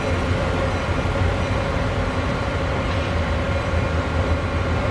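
MARC MP36PH-3C diesel locomotive, with its EMD 16-cylinder two-stroke engine, running steadily as it rolls slowly through the rail yard: a continuous low drone with a steady higher hum over it.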